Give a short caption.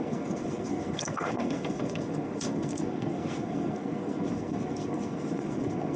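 Raw ground meat squishing as gloved hands roll it into a meatball, with a few sharp clicks.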